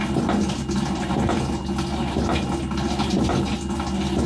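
Fisher & Paykel Smart Drive washing machine filling with water, with a steady rush of water and a low hum. A sharp pulsing click comes about twice a second. This pulsing during the fill is the symptom traced to a faulty rotor position sensor.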